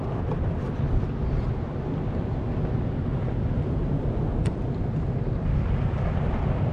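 Wind buffeting the microphone over the steady wash of surf breaking on a pebble shore, with one sharp click about four and a half seconds in.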